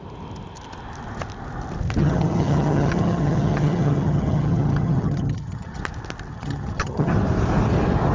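Wood fire inside an upright log, rushing loudly as air is blown into it through a long tube, in two long surges with a short dip between, and sharp crackles and pops throughout.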